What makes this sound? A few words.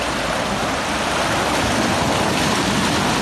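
wind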